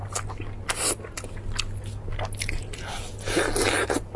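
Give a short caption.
Close-miked eating of roast meat: a person biting and chewing with mouth-noise, short crunchy bites and several louder wet chewing bursts. A steady low hum runs underneath.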